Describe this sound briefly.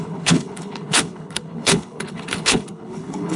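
Cordless ratchet running the pulley bolts into a new engine water circulation pump.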